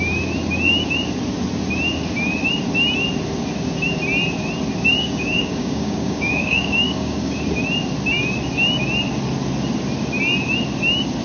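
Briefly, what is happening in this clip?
A chorus of frogs calling on a spring night.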